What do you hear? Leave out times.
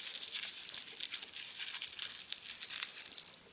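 Cigarette rolling paper and dried tobacco crinkling and rustling between the fingers as a cigarette is hand-rolled.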